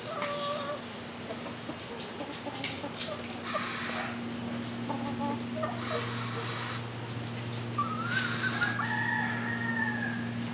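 Feral chickens calling: a few short clucks, then a rooster crowing once about eight seconds in, one long call that rises and then holds for about two seconds. A steady low hum runs underneath.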